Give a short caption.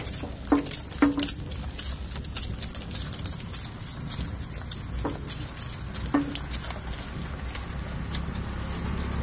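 Ox-drawn bullock cart rolling along a paved road: a steady rattling rumble from the cart.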